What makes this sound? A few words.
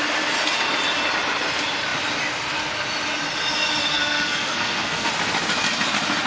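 freight train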